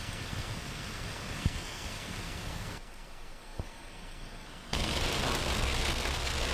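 Heavy rain falling steadily. About four and a half seconds in, it jumps louder into heavy rain hitting a car's windshield and body, heard from inside the cabin, with the car's low steady hum underneath.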